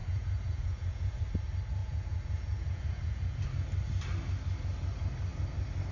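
Electric streetcar running slowly along the track with a low steady rumble, and a couple of sharp clicks about three and a half seconds in.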